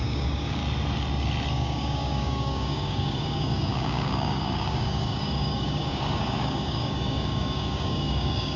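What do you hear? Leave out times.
RC helicopter's motor and rotor whining in a hover, the pitch drifting with throttle.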